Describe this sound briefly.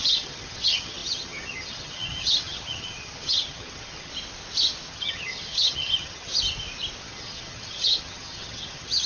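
Songbirds chirping over and over, with a farm animal giving low calls: two short ones.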